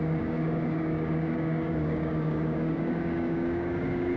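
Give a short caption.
Snowmobile engine running under way.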